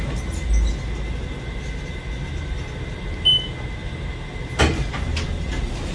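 Traction elevator car with a steady low hum inside the cab. A short high beep sounds about three seconds in, and a door slides about four and a half seconds in.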